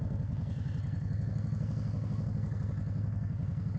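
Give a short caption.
Yamaha Drag Star 650's 649 cc V-twin running at low revs as the bike rolls slowly through a low-speed manoeuvre.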